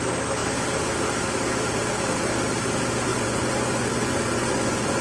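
Electric shop fan running: a steady whirring hiss with a low hum underneath.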